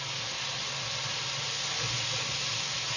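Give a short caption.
Spices frying in hot oil in a wok, sizzling steadily as a spatula stirs them.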